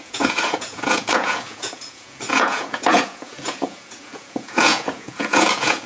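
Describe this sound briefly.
Chef's knife chopping ginger on a wooden cutting board.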